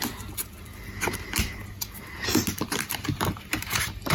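Prop paper banknotes and a clear plastic binder pocket being handled: scattered light clicks and crinkles as the bills are slid into the pocket, with a sharper tick near the end.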